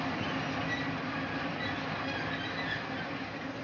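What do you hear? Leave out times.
Sawmill log debarker and its conveyor running: a steady mechanical drone with a constant hum.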